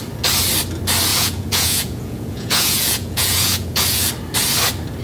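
Aerosol can of white paint spraying in a rapid series of short bursts, about eight passes in five seconds with brief breaks between them, stopping shortly before the end.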